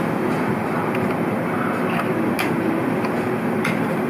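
A few light clicks of a 1:18 scale diecast model car's doors being swung open on their hinges, the two sharpest about a second and a quarter apart, over faint steady room noise.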